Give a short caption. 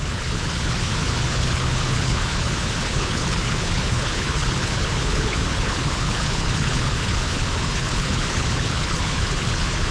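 Small rock waterfall splashing steadily into a shallow pool: an even, unbroken rushing noise with a low rumble beneath it.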